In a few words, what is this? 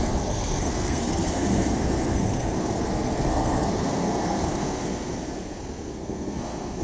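surf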